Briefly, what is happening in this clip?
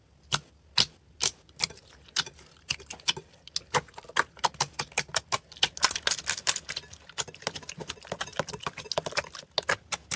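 Slime being squeezed, poked and kneaded by hand.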